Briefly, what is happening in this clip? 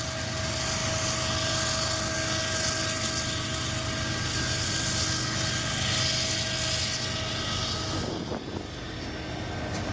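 Diesel-electric freight locomotives running.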